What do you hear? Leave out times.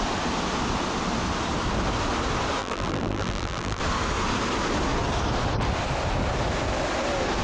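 Steady rush of river water pouring over the crest of a low concrete gravity dam's weir, mixed with wind buffeting the microphone.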